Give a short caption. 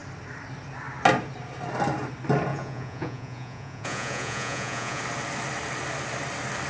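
Hilsa fish frying in spiced oil and gravy in an aluminium pot, as it is braised (koshano) in the spice paste.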